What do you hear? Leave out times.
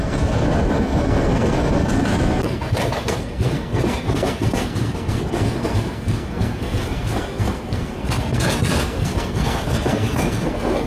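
Running noise of a moving express passenger train heard from a coach window: steady rumble with the wheels clicking and clattering over rail joints and points at speed.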